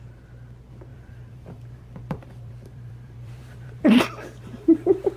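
A child laughing: a sudden breathy burst of laughter about three and a half seconds in, then a few short giggles, over a quiet room with a faint steady hum.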